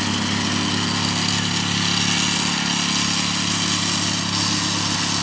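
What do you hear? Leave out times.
Vibratory plate compactor's small petrol engine running steadily as the plate vibrates over a bed of crushed gravel, compacting it.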